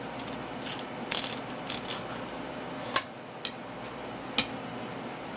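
Halfbeak fillets being handled on a wooden cutting board: a cluster of short crackly scrapes about a second in, then three single sharp clicks, over a faint steady room hum.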